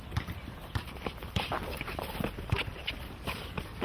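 A series of hard thumps on a hard surface, irregularly about one to two a second, over a low steady background.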